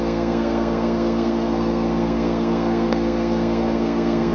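Steady low electrical hum with a faint hiss: the background noise of the narrator's microphone recording, with no voice.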